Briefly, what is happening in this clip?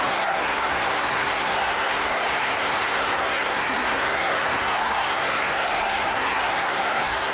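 Large audience applauding steadily.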